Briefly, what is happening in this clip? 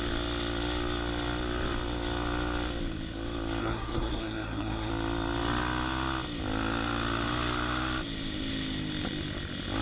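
Single-cylinder four-stroke trail motorcycle engine running under way, heard close up from the rider's helmet. Its pitch rises and falls with the throttle and drops suddenly a few times, over steady wind noise.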